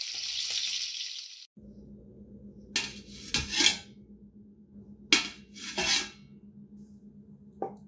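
Beef short ribs sizzling as they sear in oil in a stainless steel pan, cutting off suddenly about one and a half seconds in. Then metal tongs knock and clink against a stainless steel pot about six times as the browned ribs are set into it, over a faint low hum.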